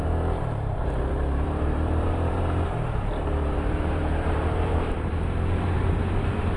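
Motorcycle engine running at road speed, heard from the bike itself, with a steady rush of wind and road noise. The engine note shifts about half a second in and again near two and a half seconds in, then holds steady.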